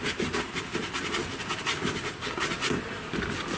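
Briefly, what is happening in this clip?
Paintbrush scrubbing and dabbing oil paint onto an MDF board in runs of quick, scratchy strokes, with short pauses between the runs.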